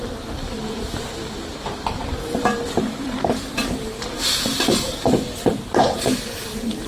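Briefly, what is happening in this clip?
A long perforated steel ladle stirs raw chicken pieces through a thick masala in an aluminium pot.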